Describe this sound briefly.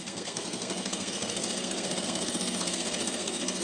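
Sewing machine running steadily, its needle stitching fabric in a fast, even chatter.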